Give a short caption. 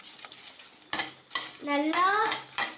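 Perforated steel spatula stirring dried red chillies in a steel kadai as they dry-roast: repeated metal-on-metal clanks and scrapes.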